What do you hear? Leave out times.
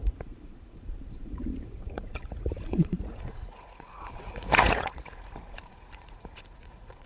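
Choppy sea water sloshing and splashing around a camera bobbing at the surface.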